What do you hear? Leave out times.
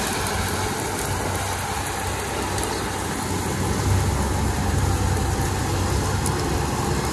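Diesel engine of a Kubota M6040SU tractor running under load as it pulls a rotary tiller through a flooded paddy.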